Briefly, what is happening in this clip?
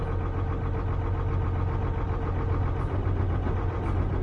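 Diesel engine of a DAF tilt-and-slide recovery truck running steadily, with a constant low drone, while its winch draws a motorhome up onto the bed.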